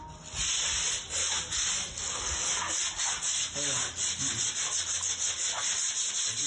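Plastering trowel scraping skimming plaster across a wall in quick repeated strokes, with the broad knife scraping plaster on the trowel between passes.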